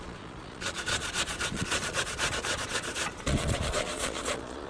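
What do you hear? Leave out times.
Rapid repeated scraping strokes of food being rubbed across a hand grater, in several stretches broken by short pauses.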